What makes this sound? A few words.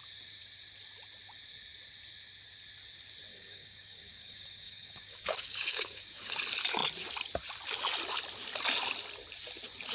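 wading water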